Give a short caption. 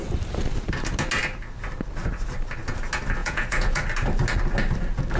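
A sheet-metal panel cover being handled while its short screws are started by hand: light irregular clicks, taps and scrapes of metal.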